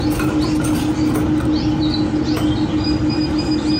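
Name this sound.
canary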